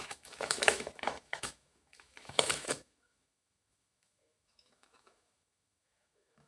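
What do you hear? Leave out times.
Potato chip bag crinkling as it is handled, in two bursts.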